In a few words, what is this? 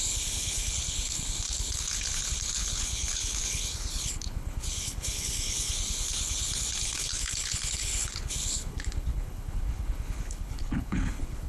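spray can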